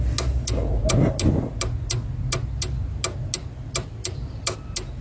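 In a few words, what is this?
flasher relay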